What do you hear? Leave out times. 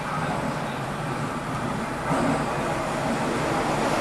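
Toei Ōedo Line subway train pulling into the station.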